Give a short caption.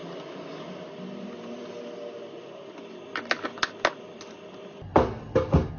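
Wooden chopsticks clinking against a ceramic plate as pieces of dim sum are set down, in several clusters of sharp clicks over a steady low hum.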